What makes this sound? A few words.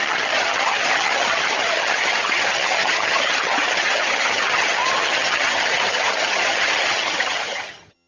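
fountain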